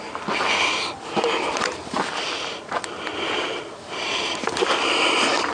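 A person breathing hard close to the microphone, several long breaths in and out, with a few sharp clicks and knocks of loose rock underfoot; the loudest click comes about two seconds in.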